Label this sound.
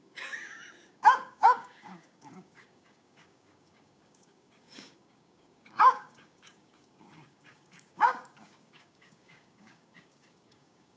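dog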